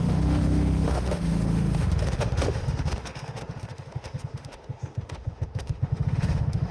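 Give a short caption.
Motorcycle engine running at low speed over a rough dirt track, its pitch stepping up and down with the throttle, with crunching and frequent clicks and knocks from the tyres on stones and ruts.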